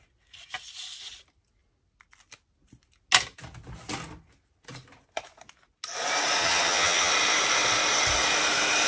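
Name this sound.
hot-air blower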